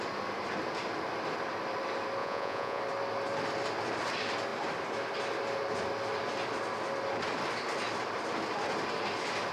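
Cabin noise of a Scania N230UD double-decker bus on the move: its five-cylinder diesel and drivetrain running under way with a faint steady whine, body and fittings rattling, and several knocks as it rides over the road.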